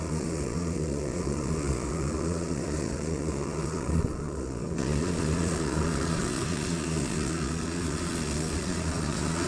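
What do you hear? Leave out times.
Jet airliners' turbofan engines heard close by on takeoff and approach.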